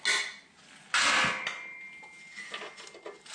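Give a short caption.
Hand tools clinking and scraping against the steel frame in irregular bursts as a 3/4" wrench and socket work a bracket bolt, with occasional short metallic rings.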